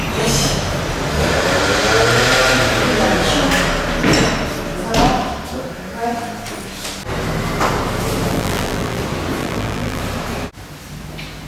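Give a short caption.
Indistinct voices of people talking.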